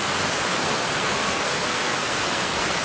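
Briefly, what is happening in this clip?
Steady rushing of water over creek rapids and falls, an even, unchanging wash of noise.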